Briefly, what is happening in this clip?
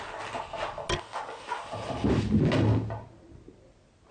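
Motorized cat toy's wand scraping and rustling under its nylon cover in short spells.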